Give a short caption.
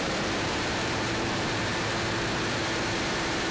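55cc two-stroke gas engine of a large radio-control aerobatic plane running in flight, heard very loud and close through a wing-mounted camera, with rushing air.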